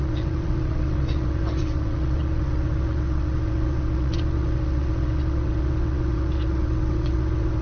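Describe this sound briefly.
Skid steer loader's engine idling steadily, with a few light metallic clicks scattered through it from hand tools on the table's caster-leg bolts.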